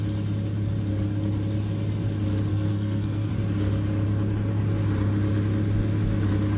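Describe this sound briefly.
Ford TW-30 tractor's six-cylinder turbo diesel engine running steadily under load while pulling a working New Holland 4860S big square baler, growing gradually louder as it approaches.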